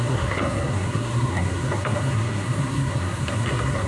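Chicken of the woods mushroom pieces frying in a pan, with scattered crackles and pops a few times a second over a steady low hum.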